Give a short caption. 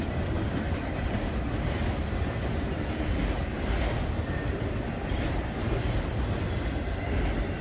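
Freight train of enclosed autorack cars rolling past close by: a loud, steady rumble of steel wheels on rail with scattered sharp clicks from the wheels and rail joints.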